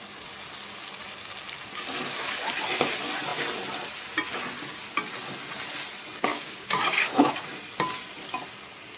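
Beef liver and jackfruit seeds frying in spiced masala in a pot, sizzling, while a metal spoon stirs through them, scraping and knocking against the pot. The sizzle swells about one and a half seconds in, and the spoon's scrapes and knocks come loudest near the end.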